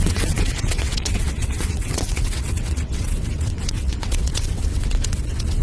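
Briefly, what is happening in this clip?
Close-up rubbing and crinkling noises made beside the microphone, with scattered sharp crackles throughout, used as a hearing-test sound in an ASMR exam.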